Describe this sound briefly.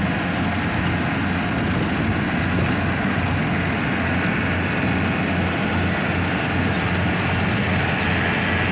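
Yanmar AW70 rice combine harvester running under load as its header cuts and gathers flattened rice, a steady loud engine-and-machinery drone.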